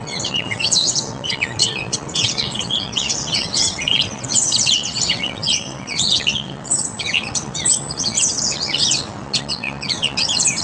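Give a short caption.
A dense chorus of many songbirds chirping and singing over one another without a break, with a low steady rumble underneath.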